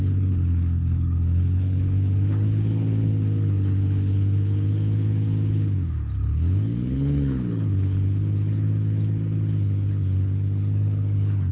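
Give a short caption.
Toyota Tacoma pickup's engine held at steady high revs while drifting in snow.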